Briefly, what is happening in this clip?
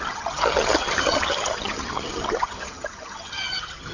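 Small trout stream trickling and gurgling steadily.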